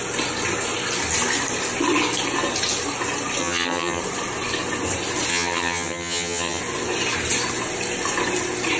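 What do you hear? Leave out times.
Water running from a bathroom tap into a sink, with small irregular splashes as a face is rinsed by hand.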